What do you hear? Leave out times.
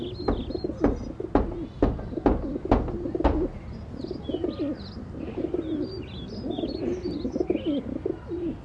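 Pigeons cooing over and over.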